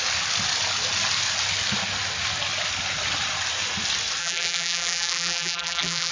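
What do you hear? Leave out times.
Steady hiss of running water, with irregular low thuds underneath.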